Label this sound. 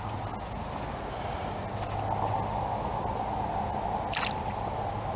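cricket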